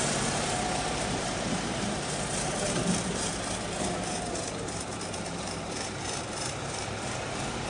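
Compact farm tractor's engine running steadily as the tractor drives off across the yard, a little quieter about halfway through as it gets farther away.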